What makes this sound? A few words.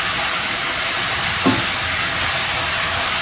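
stir-frying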